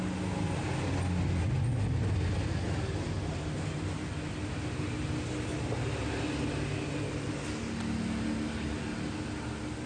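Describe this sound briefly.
Engines running steadily, their pitch rising and falling as they rev, with two swells.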